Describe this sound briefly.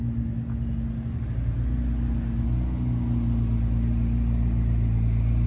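A car engine running close by.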